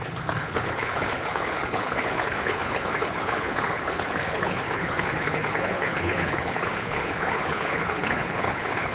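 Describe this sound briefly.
Audience applauding.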